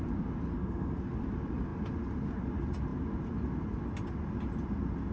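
Steady low rumble inside the cabin of a Boeing 737-800, the engines and airframe heard from a window seat, with a few faint clicks about halfway through.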